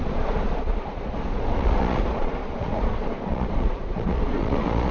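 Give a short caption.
Inside an Indian Railways sleeper-class coach on the move: the steady low rumble and rattle of the running train, with passengers' voices in the background.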